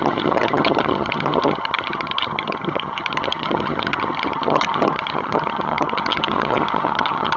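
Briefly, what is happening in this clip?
Wind buffeting and crackling on the microphone while a Boeing 747-400F freighter is on approach.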